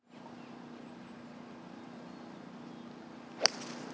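A steady low hum of outdoor background, then about three and a half seconds in a single sharp crack as a golf club head strikes the ball on a full-swing fairway approach shot.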